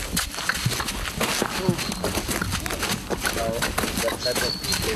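A horse's hoofsteps on gravel as it is led at a walk: a string of irregular clops and scuffs, with faint voices underneath.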